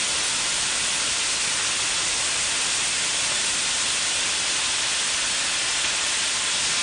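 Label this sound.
hiss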